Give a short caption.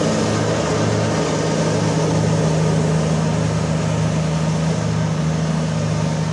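Kubota BX2350 compact tractor's three-cylinder diesel engine running steadily under load, driving a rear-mounted brush mower through thick weeds and brambles.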